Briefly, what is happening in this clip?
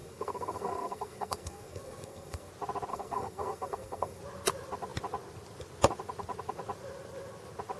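A bird calling in several short runs of rapidly repeated notes.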